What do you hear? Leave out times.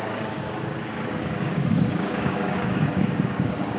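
Police helicopter flying high overhead: a steady distant rotor chop with engine drone.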